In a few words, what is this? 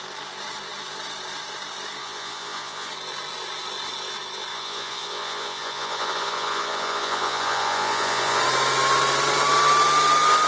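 blender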